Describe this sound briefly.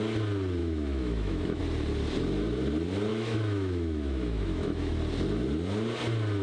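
A Toyota Auris four-cylinder engine is free-revved through an aftermarket valved exhaust with the exhaust valves closed.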